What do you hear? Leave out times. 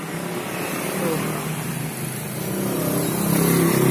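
A motor vehicle passing by on the street.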